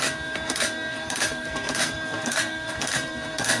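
Turn counter of a 3D-printed coil winder clicking once per turn as the bobbin spins, a click about every half second, over a faint steady hum from the winder's drive.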